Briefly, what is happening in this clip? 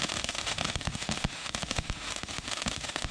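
Sky Bacon Blooming Glory fountain firework burning, with a dense fast crackle of sparks.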